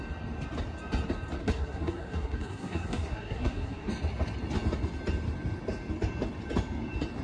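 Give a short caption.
Amtrak passenger train of Amfleet coaches rolling past close by: a steady low rumble of wheels on rail, with dense clicks and clunks of wheels over rail joints and a faint steady high whine.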